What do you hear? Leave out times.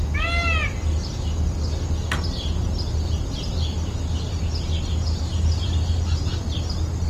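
Many small birds chirping continuously over a steady low rumble.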